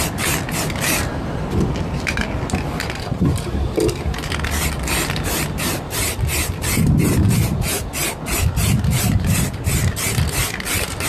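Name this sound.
spray can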